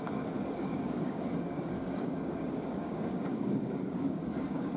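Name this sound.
diesel locomotive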